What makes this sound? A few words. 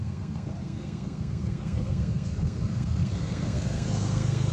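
ambient rumble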